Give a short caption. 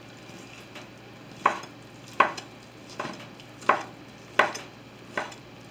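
Chef's knife chopping roasted turkey on a wooden cutting board.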